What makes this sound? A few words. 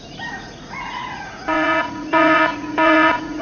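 alarm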